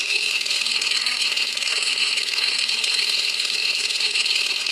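Excalibur scroll saw running with its blade cutting wood, fed slowly along a long straight line. It makes a steady hum under an even, higher cutting noise.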